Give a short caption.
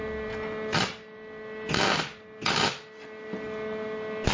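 MIG welder tack-welding steel sprockets in place.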